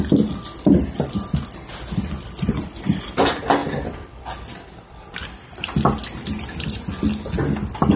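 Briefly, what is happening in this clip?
Husky and malamute puppies gnawing and licking raw chicken drumsticks, bone and all: wet smacking and licking broken by irregular crunches of bone.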